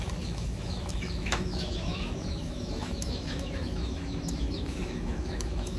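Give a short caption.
Soft picking and rustling in hair as a young macaque grooms a person's head.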